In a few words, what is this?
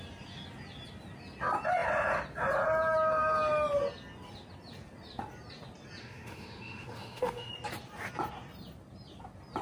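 rooster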